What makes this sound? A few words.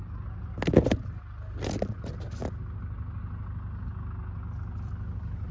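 wind noise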